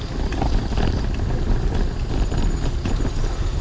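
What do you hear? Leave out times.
Ride noise from a bicycle rolling along a concrete lane: steady wind buffeting on the microphone and tyre rumble.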